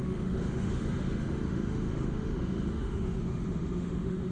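Motorcycle engine running steadily at cruising speed on the road, mixed with rushing wind noise. A steady engine hum comes through a little more clearly about three seconds in.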